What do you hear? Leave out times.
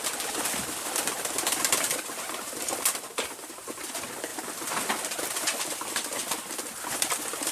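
A large flock of pigeons feeding at troughs, cooing, with wings flapping and many small clicks and rustles.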